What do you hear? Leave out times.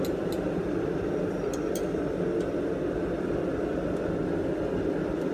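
Charcoal fire in a clay roasting oven burning with a steady rush.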